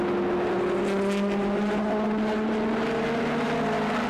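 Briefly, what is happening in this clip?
Le Mans prototype race cars' engines at high revs, pitch climbing steadily as they accelerate toward the microphone.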